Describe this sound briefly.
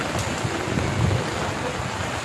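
Steady rain falling on and around a corrugated metal roof, an even hiss throughout, with a few brief low swells.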